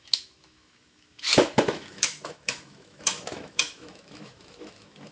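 Two Beyblade Burst spinning tops clashing in a plastic stadium: a run of sharp plastic clacks, about half a dozen between a half and three and a half seconds in, then a faint steady spinning whir as they circle apart.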